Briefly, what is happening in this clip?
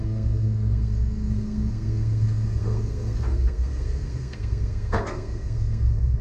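Dump truck's engine running steadily while its bed is raised and a load of wet mud slides out the back, with a few sharp knocks.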